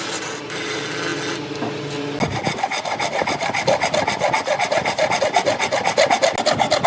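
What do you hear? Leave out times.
A bandsaw runs steadily while cutting pine.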